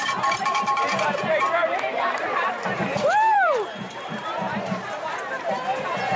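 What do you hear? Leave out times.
Spectators at a football game cheering and yelling a made field goal.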